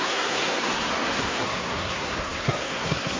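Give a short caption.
Water washing against shoreline rocks: a steady rush with soft, low splashes now and then as small waves lap in.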